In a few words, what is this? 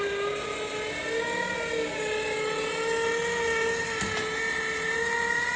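trolling motor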